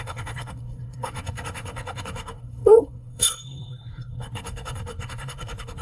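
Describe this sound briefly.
A coin scraping the scratch-off coating of a paper lottery ticket in rapid back-and-forth strokes, in three runs with short pauses between them.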